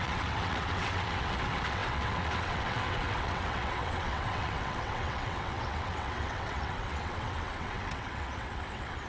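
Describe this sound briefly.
A 2TE116 two-section diesel locomotive running past.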